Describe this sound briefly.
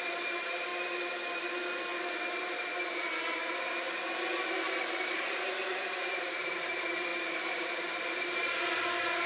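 Small multirotor drone in flight, its motors and propellers making a steady high whine of several stacked tones that waver slightly in pitch as it manoeuvres.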